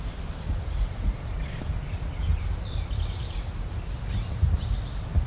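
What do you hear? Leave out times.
Small birds chirping many times over a steady low rumble.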